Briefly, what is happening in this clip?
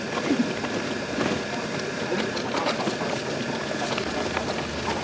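Indistinct voices of people chatting in the background, with no one voice up close. A faint, steady high-pitched whine runs underneath, and there are a few light clicks.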